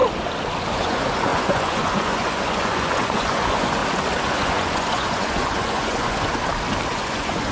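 Small rocky mountain creek flowing steadily over stones.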